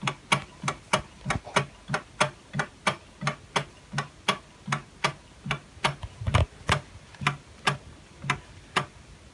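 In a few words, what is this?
Stirling engine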